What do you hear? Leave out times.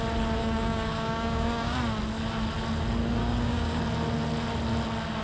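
A drone's motors and propellers heard from its onboard camera: a steady, loud whine that swoops briefly in pitch a few times as the throttle changes, over a low, uneven rumble.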